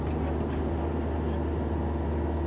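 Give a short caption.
Bobcat E26 mini excavator's diesel engine running steadily under load as it digs, heard from the operator's cab.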